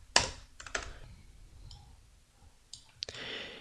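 A few faint, short clicks at a computer, the loudest about a third of a second in and a smaller cluster around one second, over near silence.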